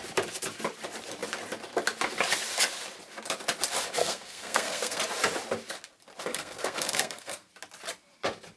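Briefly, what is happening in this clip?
Cardboard statue box being opened and its clear plastic clamshell tray slid out and handled: irregular scraping, sliding and clicking of cardboard and plastic.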